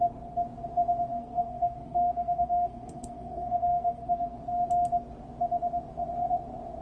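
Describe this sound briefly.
A Morse code (CW) signal on the 20-metre amateur band, heard through the receiver as a tone of about 700 Hz keyed on and off in dots and dashes over faint band hiss.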